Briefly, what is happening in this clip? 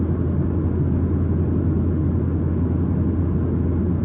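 Steady cabin drone of a Boeing 737-900ER in flight, heard from a main-cabin seat: the CFM56-7B engines and airflow make a constant low rumble with a strong low hum, unchanging throughout.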